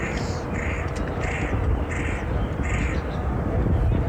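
A crow cawing faintly, five short calls evenly spaced about two-thirds of a second apart.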